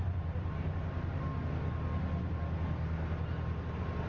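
Steady low drone of a river cruise boat's engine, heard inside the passenger cabin while the boat is underway.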